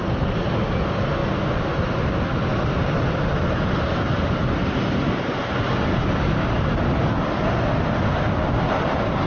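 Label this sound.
jet engine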